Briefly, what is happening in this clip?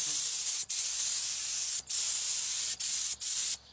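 Paint spray gun hissing steadily while spraying a motorcycle gas tank, with several brief breaks in the spray.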